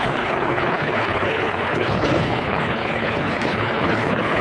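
Fireworks going off in a dense, unbroken barrage: many booms and bursts overlapping with no pause between them.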